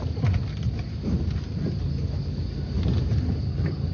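A vehicle engine running at low speed, heard from inside the cabin, as the ambulance creeps along a rough, slippery dirt track, with scattered knocks from the wheels and body. A steady high chirring of insects sounds outside.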